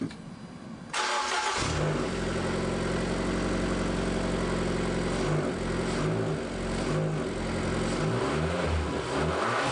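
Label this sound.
car engine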